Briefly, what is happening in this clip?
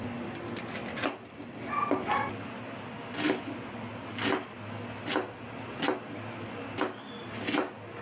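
Kitchen knife slicing through a head of cabbage onto a wooden cutting board.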